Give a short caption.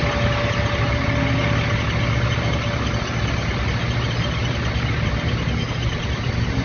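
Slow-rolling Herzog rail train passing, its diesel engine running steadily with a steady whine.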